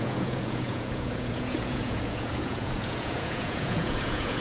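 Road noise inside a moving car: steady rush of tyres and wind, with a low engine hum that fades about two seconds in.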